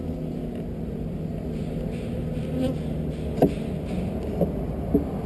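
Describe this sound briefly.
Honeybees buzzing steadily around an opened nucleus colony, with four short knocks.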